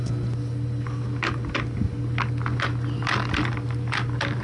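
Hard plastic toys clicking and tapping as they are handled and set down on wooden boards: about a dozen irregular sharp clicks, over a steady low hum.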